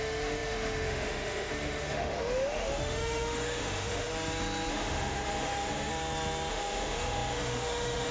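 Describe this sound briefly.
Small engine driving a mop skimmer's oil mop rope, running steadily at high speed.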